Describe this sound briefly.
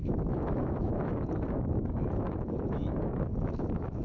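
Wind buffeting the microphone, with water sloshing and splashing as handfuls of clams are swished and rinsed in shallow sea water.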